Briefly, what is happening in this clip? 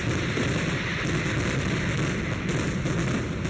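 Large aerial fireworks display: a dense, continuous barrage of rapid bangs and crackling explosions over a heavy rumble.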